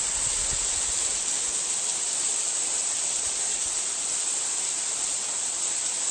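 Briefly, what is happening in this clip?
Waterfall water spilling and splashing down a rock face, a steady rushing hiss that grows louder.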